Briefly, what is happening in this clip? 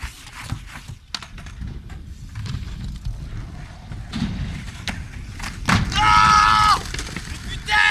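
Skateboard rolling on concrete with repeated clacks and knocks of the board.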